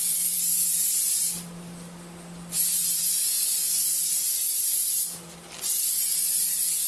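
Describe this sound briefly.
Aerosol brake cleaner can hissing as it is sprayed onto a bare brake caliper to degrease it before painting.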